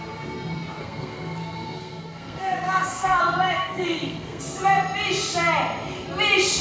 an insert from the acoustic playing (june 2011) with a croatian avangarde text from the early 30-ties( futurism, dada); context: an exibition of anti-regime artists on former tito's boat galeb; loudspeakers at the bottom of the engine room, listeners standing on (or crossing)a bridge high above
Rijeka, Croatia